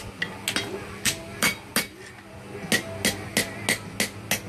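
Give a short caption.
Hand hammer striking hot steel on an anvil.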